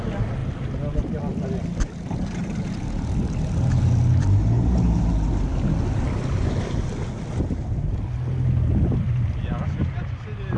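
Yamaha outboard motor running with the boat under way, with wind buffeting the microphone and water rushing past the hull.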